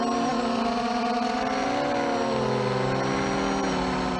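Brushless motors and propellers of a mini FPV quadcopter whining in flight, several tones at slightly different pitches gliding up and down and crossing as the throttle changes.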